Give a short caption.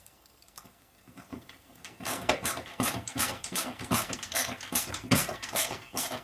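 A screwdriver driving in the two screws of a washing-machine door lock.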